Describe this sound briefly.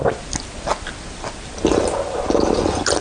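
Close-miked chewing of fresh napa cabbage kimchi, with many quick, crunchy bites in close succession.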